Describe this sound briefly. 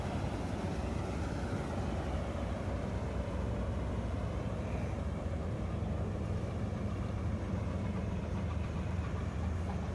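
Gill 961 combine harvester running as it cuts wheat, a steady, loud engine drone with a deep hum and the rattle of the machine.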